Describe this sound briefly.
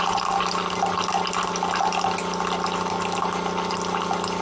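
Keurig K-Elite single-serve coffee maker brewing a 10-ounce cup.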